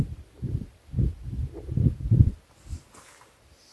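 Oil glugging out of a jug as it is poured into a tractor's starting-engine clutch housing: a string of about six low, short gulps, roughly two a second, dying away near the end.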